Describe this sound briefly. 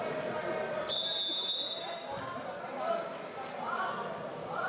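Referee's whistle.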